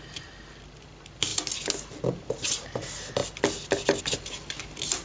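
Green cardstock rustling and crackling under the hands as a freshly glued panel is pressed and smoothed flat on a cutting mat. The crackles start about a second in and go on irregularly.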